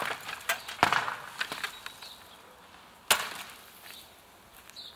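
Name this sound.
impacts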